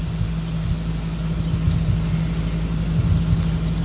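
A steady low hum with a faint rumble underneath, unchanging throughout.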